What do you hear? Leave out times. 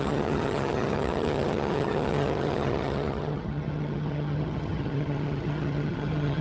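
Duewag B80C Stadtbahn light-rail cars running through an underground station, a steady loud rumble of wheels and motors echoing in the tunnel.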